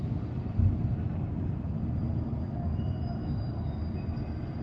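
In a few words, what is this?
rumble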